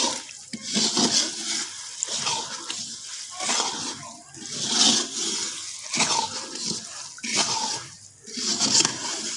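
Metal slotted spoon stirring and scraping round the bottom of a large iron karahi of boiling sugar syrup and ghee, in sweeping strokes about once a second. The stirring is kept up so the syrup does not stick to the bottom.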